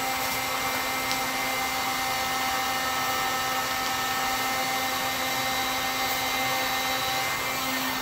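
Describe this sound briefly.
Handheld electric heat gun running steadily, its fan whining with several held tones while it blows hot air to melt a folded shrink-wrap seam shut.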